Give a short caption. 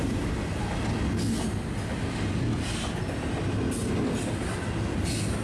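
Double-stack container freight cars rolling past close by: a steady, loud rumble of steel wheels on rail, with clickety-clack over the joints and wheel squeal at times.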